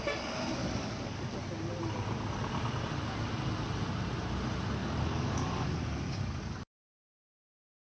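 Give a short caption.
Street traffic with motor vehicle engines running and passing, and people's voices in the background.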